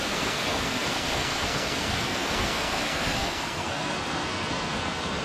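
Waterfall cascading over rock ledges into a creek: a steady rush of falling water, turning slightly duller about three seconds in.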